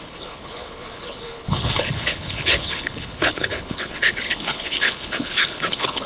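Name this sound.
pouring tea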